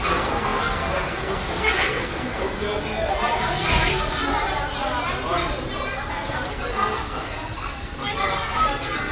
cologne, zoo, eingangsbereich
sonntag mittags am koelner zoo, besucherandrang, das klicken der ticketmaschinen, stimmengewirr, walkie talkie durchsagen, anweisungen
soundmap nrw - social ambiences - city scapes - topographic field recordings